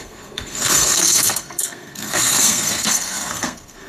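Zebra roller blind being raised by its control chain: the chain and clutch mechanism rattle and click in two long pulls as the fabric winds up into the cassette box.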